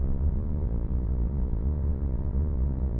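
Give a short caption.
3.0-litre Duramax LM2 inline-six turbodiesel running steadily under heavy load up a long mountain grade, with a deep road rumble and a constant engine drone. The engine is at its limit with no power left, exhaust gas temperatures running high.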